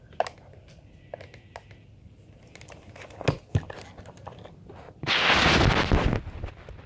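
Handling noise: a few light clicks and taps, then about a second of loud, rough scraping rustle, as a hand rubs against the phone's microphone.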